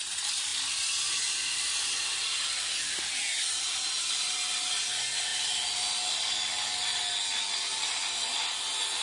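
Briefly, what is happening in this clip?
Angle grinder running against a steel window grill, a loud, steady, high grinding whine.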